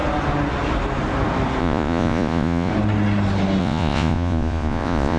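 Historic electric tram drawing into a stop: a steady low motor hum over a rumble, its pitch falling slightly as the tram slows.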